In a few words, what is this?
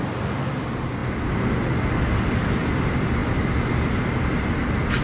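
city traffic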